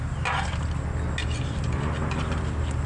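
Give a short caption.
A metal ladle clinking and knocking against a plate and a large cooking pot as pieces of fish are slid into the pot and stirred.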